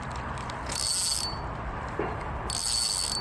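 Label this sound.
fishing reel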